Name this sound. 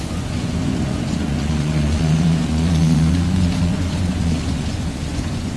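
engine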